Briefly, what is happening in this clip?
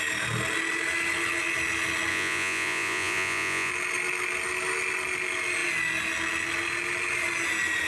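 Electric drill spinning a buffing wheel against the rubber inner liner of a tubeless car tyre, roughening the area around the cut so a patch can be fitted.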